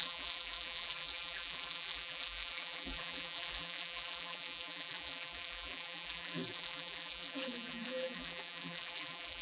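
Chopped garlic, onion, pimento peppers and shado beni frying in a metal pot, a steady, even sizzle.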